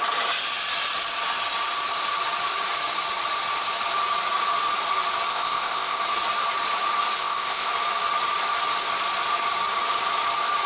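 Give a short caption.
Takakita round-bale wrapper running as it turns a straw bale and wraps it in stretch film.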